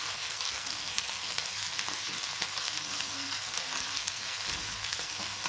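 Turkey berries, shallots, dried red chillies and freshly added curry leaves frying in hot oil in a wok: a steady sizzle.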